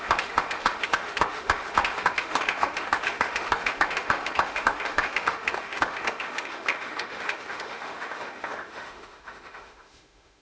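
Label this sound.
applause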